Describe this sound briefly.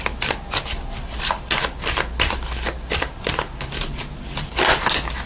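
A deck of tarot cards being shuffled by hand: a run of soft card clicks and rustles.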